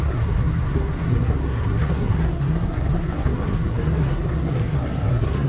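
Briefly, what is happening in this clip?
Tata 3118 truck's diesel engine running steadily at cruising speed, with tyre and road noise, heard from inside the cab.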